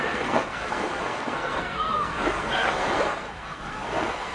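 Surf washing on a beach, with a gull calling several times over the steady wash of the waves.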